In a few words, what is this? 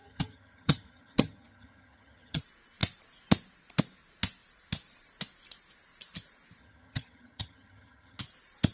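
machete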